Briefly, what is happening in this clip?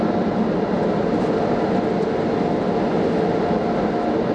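Automatic car wash air dryer blowers running at full power over the car, heard from inside the cabin.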